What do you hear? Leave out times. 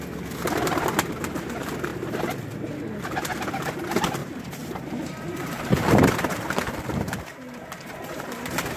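A flock of domestic pigeons cooing in an enclosed loft, with a few sharp wing flaps as birds take off.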